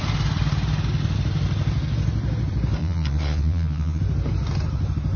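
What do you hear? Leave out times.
Several vintage motorcycle engines running steadily as a group of old bikes idles and rides off.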